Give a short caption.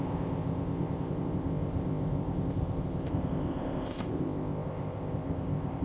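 Interior running noise of an 8510-class DART electric multiple unit at speed: a steady rumble of wheels on the track.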